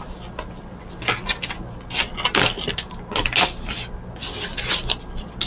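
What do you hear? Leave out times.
Paper and card being handled and rustled as pieces are slid out of a clear plastic sleeve and laid down, with light taps and clicks.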